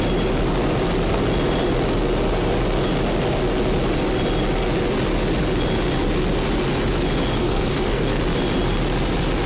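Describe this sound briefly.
D80 combine harvester running under load while harvesting soybeans, heard from the cab: a loud, steady mechanical drone of engine, reel and threshing.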